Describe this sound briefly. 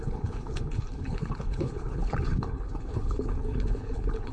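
Underwater sound through a diving camera: a steady crackle of fine clicks over water noise.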